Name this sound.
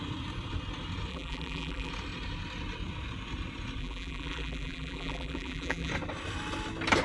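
claw machine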